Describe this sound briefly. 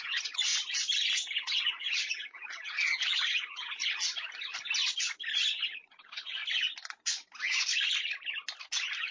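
Budgerigars chattering and warbling.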